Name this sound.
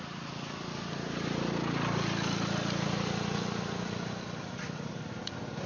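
vehicle engine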